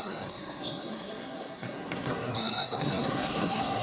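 Basketball game in a sports hall: the ball bouncing on the court, sneakers squeaking sharply in short high-pitched bursts, and a steady background of players' and spectators' voices.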